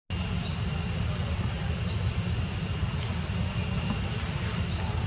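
Outdoor ambience: a steady low rumble under a short, high, rising call that repeats every second or two, with a faint steady high tone behind it. The sound drops out briefly at the very start.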